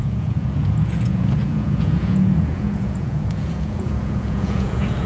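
Dark Crystal Ghost Amp, a modified speaker running ghost-box software through noise filters, putting out a steady low rumbling noise that wavers in level.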